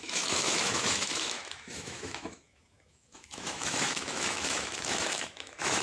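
Plastic packaging crinkling and rustling as a boxed dinnerware set is unwrapped and handled, in two stretches with a brief pause about two and a half seconds in.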